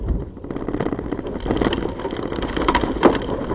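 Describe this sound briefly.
A flatbed truck's load of blocks spilling onto the highway, with debris and grit pelting the dashcam car's windshield and body.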